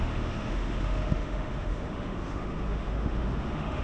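Steady low rumble of city road traffic, with a faint engine tone that slowly sinks in pitch as a vehicle passes.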